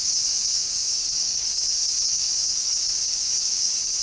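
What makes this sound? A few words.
insects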